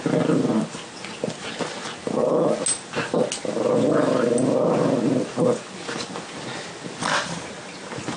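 Small dogs growling as they play-fight, in three bursts, the longest about a second and a half, with short sharp clicks in between. A single sharp knock about three-quarters of the way through is the loudest sound.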